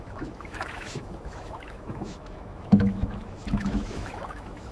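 Handling noise as an acoustic guitar is set down and a fishing rod is snatched up: light rustles and clicks, then a sharp knock about three seconds in with the guitar's strings ringing briefly, and a second, softer knock soon after.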